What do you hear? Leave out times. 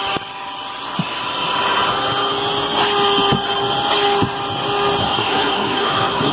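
Vacuum cleaner running steadily with a high whine while its wand and hose suck dirt from car carpet.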